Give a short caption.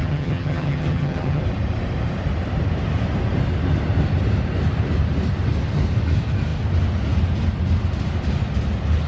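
Freight train rolling past on the rails: a steady, loud low rumble of wheels and cars.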